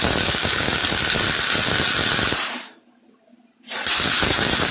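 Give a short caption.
MIG welder arc crackling steadily as it lays weld on the sheet steel of a 1929 Ford Model A door, in three runs that each stop abruptly.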